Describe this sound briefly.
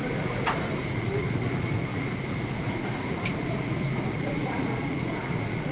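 Crickets trilling steadily at night, one continuous high-pitched chirring.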